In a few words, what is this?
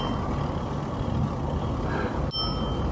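bicycle bell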